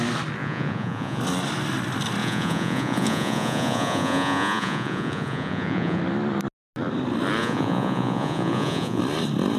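Off-road racing motorcycle engines revving, the pitch climbing and dropping as the throttle opens and closes. The sound cuts out completely for a split second about two-thirds of the way through.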